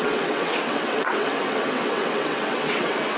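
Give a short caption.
Steady background hum with a few faint, short clicks spread through it.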